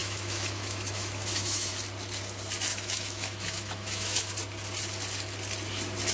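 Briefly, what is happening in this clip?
A steady low hum throughout, with light clicks and rustles as a white plastic powder canister is handled and turned over.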